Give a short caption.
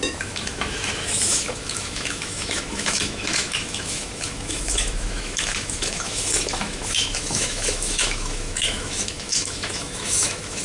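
Eating by hand: fingers mixing and scooping salad against a ceramic plate and bowl, giving irregular sharp clicks and taps.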